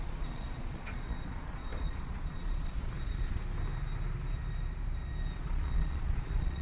walking on the Road, Traffic Sound, Environmental sounds, Sound from various of shops and restaurants
Please turn up the volume
Binaural recordings, Zoom H4n+ Soundman OKM II
Jian Township, Hualien County, Taiwan, 24 February 2014